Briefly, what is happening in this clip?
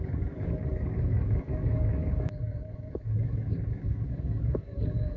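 Diesel engines of a JCB 3DX backhoe loader and a reversing tractor running at a steady, pulsing low rumble, with a few faint knocks.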